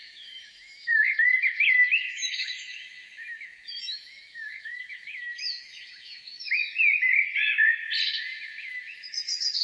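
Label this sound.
bird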